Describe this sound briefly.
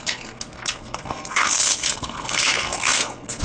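Close-miked eating of noodles: a steady run of wet chewing smacks and mouth clicks.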